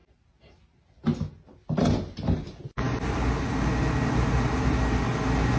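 A few sharp knocks or thumps, about three in a second and a half, followed about halfway through by a steady even background hiss.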